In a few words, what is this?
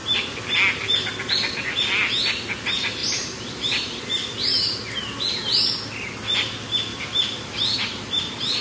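bird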